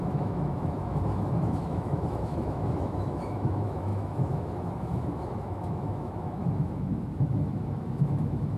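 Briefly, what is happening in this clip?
Running noise of a Class 43 HST (InterCity 125) train at speed, heard from inside a passenger coach: a steady deep rumble of wheels on the rails.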